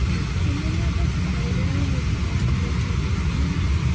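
Steady low rumble of a Boeing 777-200ER's cabin while the airliner is still on the ground, with faint passenger voices in the background.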